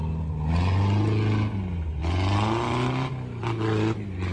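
Off-road 4x4 vehicle's engine revving, its pitch rising and falling several times.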